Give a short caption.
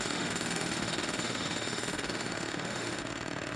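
Engines of two-stroke backpack brush cutters running hard while they cut weeds, a dense fast buzz.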